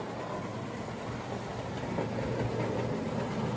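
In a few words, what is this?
toy train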